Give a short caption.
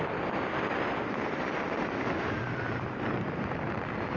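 Freefall wind rushing over a body-mounted camera's microphone.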